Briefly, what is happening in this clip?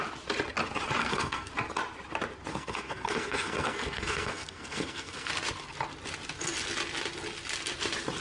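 Crinkly plastic wrapping rustling and crackling as a glass ball ornament is pulled out of its cardboard box, with irregular sharp clicks and small taps from handling the box.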